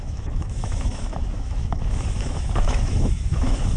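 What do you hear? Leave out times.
Santa Cruz Megatower mountain bike riding down dirt singletrack: tyres rolling over the trail with rattling and clicking from the bike, and wind rumbling on the camera's microphone, getting steadily louder as speed builds.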